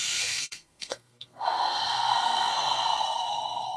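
A woman taking an audible deep breath: a short breath in, then a long, steady breath out lasting about three seconds.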